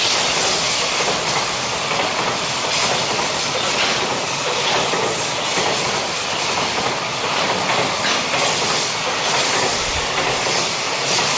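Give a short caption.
JR Freight EF210 electric locomotive and its long train of container wagons passing: a steady rumble with wheels clattering over rail joints.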